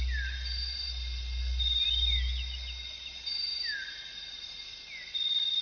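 High chirps, short trills and swooping whistles recurring every few seconds, over a low hum that fades out about two and a half seconds in.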